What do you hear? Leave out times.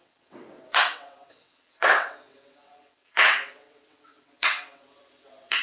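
Single hand claps aimed at a transistor clap-switch circuit to set it off.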